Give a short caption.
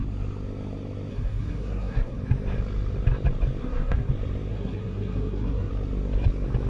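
Fast passenger boat's engines droning steadily under the rush of water along the hull.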